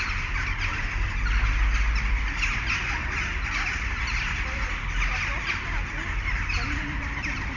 NEW BORN, Prishtinë - Prishtina Crows
The city is famous for its crows. They also gather in the city center in the early evening and determine the sound sphere.
Komuna e Prishtinës / Opština Priština, Kosova / Kosovo